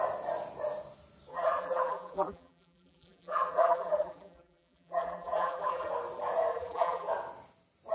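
Dogs barking in repeated runs of a second or two with short pauses between: house dogs barking at strangers standing at their door.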